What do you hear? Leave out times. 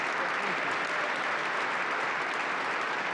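A large audience giving a standing ovation.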